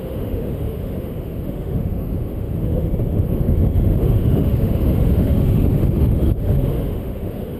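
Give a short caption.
Wind buffeting the microphone of a camera carried by a paraglider pilot in flight.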